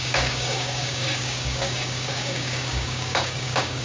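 Minced garlic sizzling in hot oil in a wok while a spatula stirs it. The spatula knocks sharply against the pan once early and twice close together near the end.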